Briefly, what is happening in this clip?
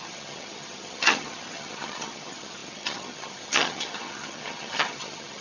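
Pioneer CT-M6R six-cassette changer mechanism clicking and clunking as it switches from one cassette to the next.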